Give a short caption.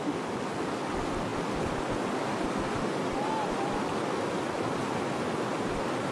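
River rapids rushing close by: a loud, steady wash of white water.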